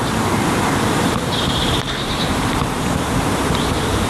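Steady low wind rumble on the microphone, with one sharp click about two seconds in: a putter striking a golf ball on the green.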